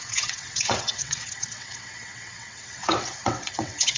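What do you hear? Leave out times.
Wooden spoon stirring a thick milky stew of chicken and potatoes in a stainless steel pot: irregular wet slaps and knocks of the spoon against the pot and chunks.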